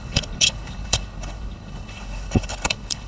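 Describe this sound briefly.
Workbench handling of a steel cleaver blade: scattered sharp clicks and clinks over a low hum.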